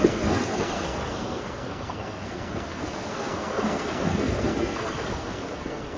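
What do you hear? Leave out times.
Rough sea's waves breaking and rushing up the beach.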